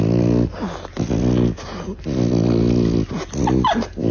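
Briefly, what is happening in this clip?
Small flat-faced dog making two long, low grumbling vocalizations while held close.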